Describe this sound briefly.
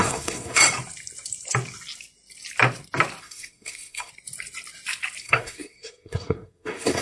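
Gloved hands mixing fish fillets in a wet marinade in a glass bowl: irregular squishing and rustling with scattered knocks against the glass.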